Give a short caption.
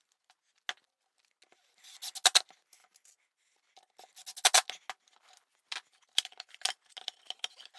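One-handed bar clamp being tightened onto a plywood jig.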